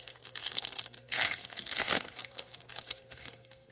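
Foil wrapper of a Topps Chrome baseball card pack crinkling and tearing as the pack is ripped open and the cards pulled out. The crackle is irregular and loudest in the middle.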